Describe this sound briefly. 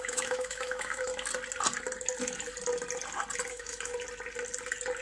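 Ideal Standard toilet cistern refilling through its inlet float valve, fitted with a new diaphragm.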